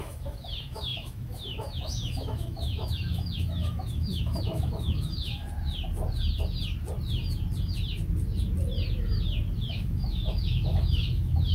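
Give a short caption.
Chicks peeping continuously.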